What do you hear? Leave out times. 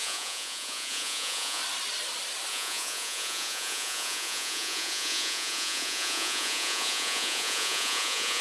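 Model railway trains running on the layout's tracks.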